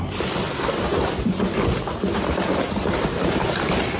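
Hands rummaging in a cardboard box of packed toys: irregular light knocks, crinkles and rustles of the box and its packing.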